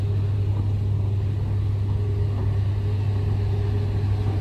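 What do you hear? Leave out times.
Steady low hum of hallway room tone, level throughout, with a fainter steady higher tone above it. The delivery robot rolling on the carpet adds no distinct sound.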